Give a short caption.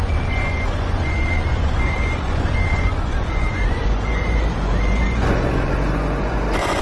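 Truck reversing sound: an engine rumbling low with a reversing alarm beeping steadily.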